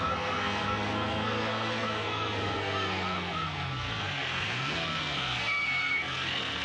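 Police siren in a fast yelp, about three falling sweeps a second, over the steady hiss of heavy rain.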